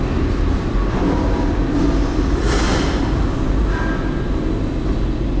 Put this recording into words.
Esch-sur-Alzette, main station, Wednesday morning, entrance hall ambience, (Sony PCM D50, Primo EM172)